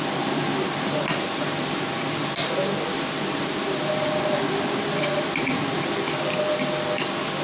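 A 2-in-1 lever lock pick working inside a 7-lever lock, giving a few separate small metallic clicks over near silence: the loudest about a third of the way in, a quick double click past the middle, and one more near the end.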